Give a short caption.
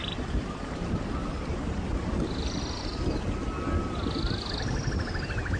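Rainforest ambience: birds calling and chirping again and again over a steady hiss of rain.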